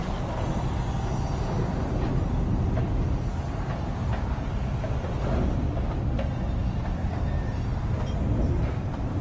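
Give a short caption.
Freight train of covered hopper cars rolling past: a steady low rumble of steel wheels on the rails, with a few faint clicks.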